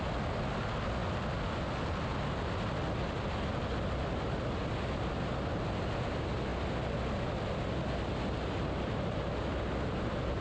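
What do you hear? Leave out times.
Altus motorglider in flight: a loud, steady rush of air with a low drone beneath it.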